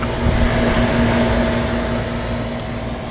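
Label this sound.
mechanical hum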